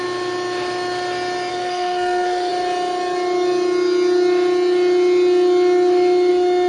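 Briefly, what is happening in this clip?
Hydraulic power unit of an SP Industries VB-60 vertical cardboard baler running, its pump giving a steady, unchanging whine.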